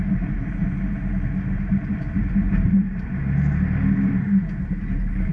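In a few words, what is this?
bus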